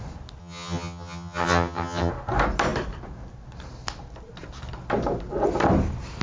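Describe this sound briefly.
Cables, plastic plugs and a power adapter being handled and connected on a tabletop: rubbing and rustling with scattered clicks and knocks.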